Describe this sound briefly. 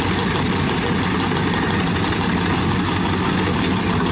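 Diesel engines of tracked hydraulic excavators running steadily in a continuous, even drone.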